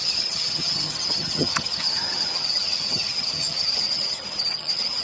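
Steady high-pitched insect chirring, two even tones held throughout, with faint low thuds and a small knock about one and a half seconds in.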